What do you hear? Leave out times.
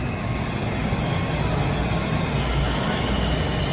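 Washington Metro train pulling into an underground station: a steady rumble of wheels on rail that grows slightly louder as it nears.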